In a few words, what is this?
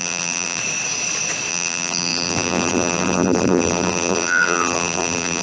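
thunder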